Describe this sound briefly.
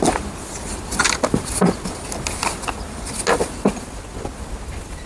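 Handling noise of plastic canisters, a tin measuring cup and a glass jar on a work table while epoxy resin and hardener are measured out: a string of scattered sharp knocks and clunks, with quiet gaps between.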